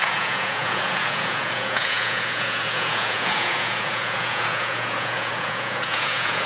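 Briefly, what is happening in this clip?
Ice hockey play: skates scraping the ice under a steady hiss.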